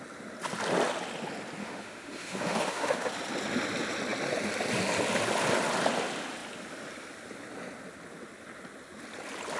Cadzand, Nederlands - The sea
On the large Cadzand beach, quiet sound of the sea during the low tide.